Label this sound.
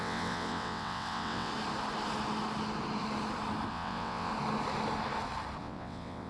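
bulldozer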